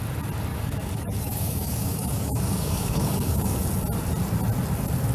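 Fish frying in butter in a pot, a steady sizzle, with a low rumble underneath.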